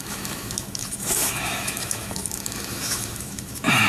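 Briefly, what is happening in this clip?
Transparent plastic parts of a Transformers action figure clicking and rubbing as it is transformed by hand.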